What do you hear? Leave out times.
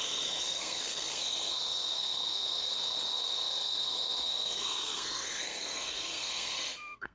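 Harris INFERNO brazing torch flame burning steadily: a loud, even hiss with a high whistle running through it.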